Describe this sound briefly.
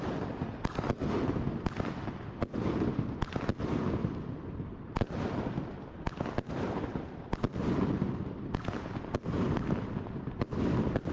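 Cockeyed 25-shot firework cake firing its shots in quick succession.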